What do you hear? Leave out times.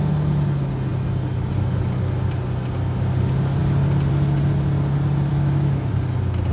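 Motorcycle engine running under way.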